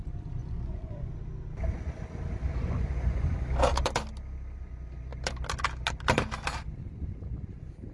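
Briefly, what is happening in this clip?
Car tyres rolling over and crushing small plastic toys on asphalt.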